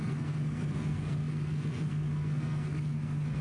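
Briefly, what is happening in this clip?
Steady drone of an ATR42-600's turboprop engines and propellers heard inside the passenger cabin, a strong low hum holding an even pitch throughout.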